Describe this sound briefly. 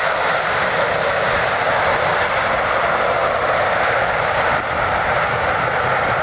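Airbus A320-232's IAE V2500 jet engines on final approach, growing louder as the airliner nears.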